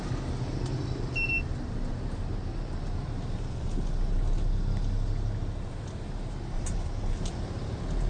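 Road traffic heard from inside a moving vehicle: a steady low rumble of the vehicle and of motor scooters riding alongside. A short high beep sounds about one and a half seconds in.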